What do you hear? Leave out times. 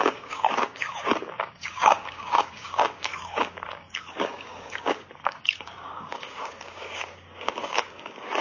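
Close-miked crunching and chewing of shaved ice eaten in big bites: a dense, irregular run of crisp crunches.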